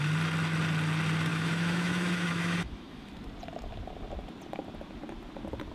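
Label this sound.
motor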